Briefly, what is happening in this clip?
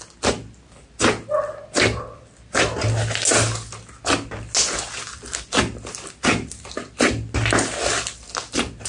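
Hands kneading and stretching a thick mass of slime with clay and glitter mixed in: sticky crackles, pops and tearing sounds in irregular bursts.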